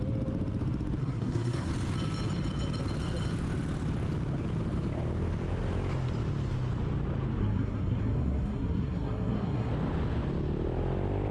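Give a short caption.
Motorcycle engine running steadily on the road.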